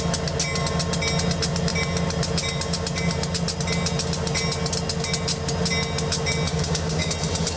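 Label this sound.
diesel locomotive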